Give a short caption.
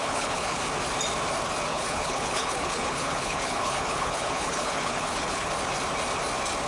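Antique sawmill belt-driven by a steam traction engine, running continuously: a loud, unbroken machinery din with a steady high band from the saw and mill.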